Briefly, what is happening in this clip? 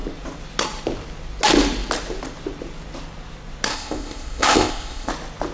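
Badminton racket strikes on shuttlecocks in a net-kill drill.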